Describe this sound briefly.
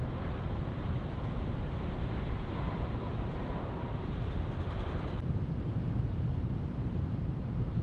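Airliner jet engines heard as a steady low rumble with a hiss over it.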